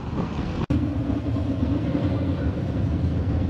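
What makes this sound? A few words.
car engine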